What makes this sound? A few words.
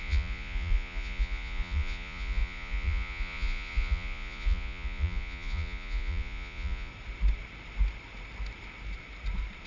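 wind noise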